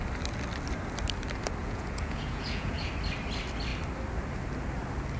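Steady low rumble of road traffic, with a bird chirping a quick run of about six short calls a few seconds in, and a few sharp clicks just before.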